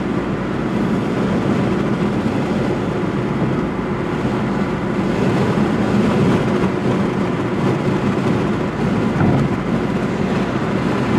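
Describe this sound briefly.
Car driving along a road, heard from inside the cabin: steady engine and tyre noise.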